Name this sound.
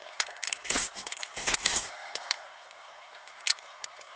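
hand tool handling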